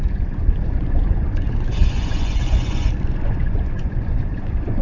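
Wind rumbling on the microphone and water lapping and splashing around a small boat. About one and a half seconds in, a high rattling hiss starts and stops abruptly, lasting about a second.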